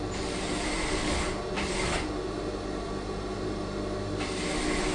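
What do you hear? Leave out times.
Industrial single-needle sewing machine stitching slowly in several short runs over a steady motor hum, sewing piping onto fabric.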